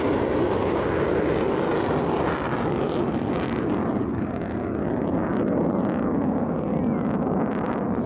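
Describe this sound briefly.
Jet noise from an F-35A's single Pratt & Whitney F135 afterburning turbofan during demonstration passes.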